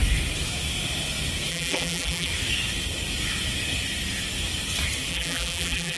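Steady background hiss, with a low thump just after the start and a few soft clicks and crinkles from the plastic sticker sheets as stickers are handled and peeled off.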